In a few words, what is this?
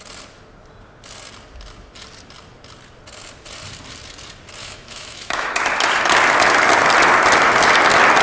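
applause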